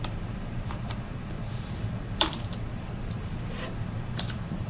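A few separate keystrokes on a computer keyboard as a word is typed and the Enter key pressed. The loudest click comes about halfway through, over a low steady hum.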